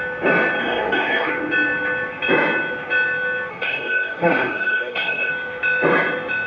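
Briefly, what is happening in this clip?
Lionel O scale 2-10-4 Texas model steam locomotive running with its onboard sound system playing.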